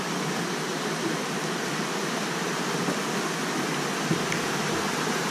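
Muddy flash-flood water rushing across a road crossing after a monsoon thunderstorm, a steady rushing noise that grows a little louder toward the end.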